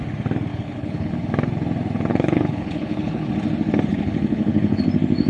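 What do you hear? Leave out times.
Motorcycle engine running steadily while riding in traffic, with road and wind noise and a few short knocks.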